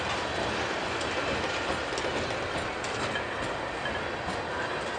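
Union Pacific freight train rolling past at about 5 mph: a steady rumble from the cars, with scattered clicks from the wheels.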